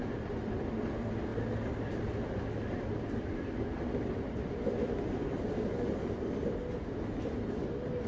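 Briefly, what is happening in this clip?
Running noise inside a Toei 5300 series commuter train car at speed: a steady rumble of wheels on rail, with occasional short clacks over the track.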